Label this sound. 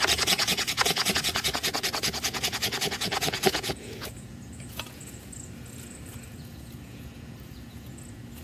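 knife scraping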